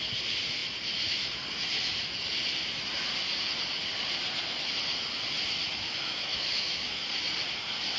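Night insect chorus: a steady, high, even hiss that wavers slightly.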